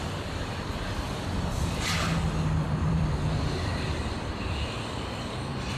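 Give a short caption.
Steady low engine rumble.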